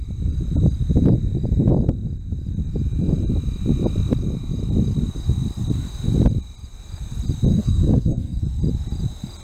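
Wind buffeting the camera microphone in gusts, a loud uneven rumble, over the steady high trilling of insects in the meadow grass.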